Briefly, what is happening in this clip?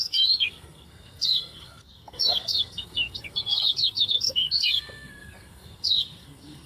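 Kecial kuning (Lombok yellow white-eye) singing in fast bursts of high, rapid chattering chirps, with single short chirps in the pauses between.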